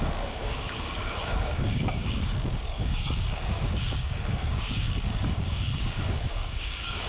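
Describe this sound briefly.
Wind buffeting the microphone of a moving bicycle, with a steady rumble of tyre and road noise.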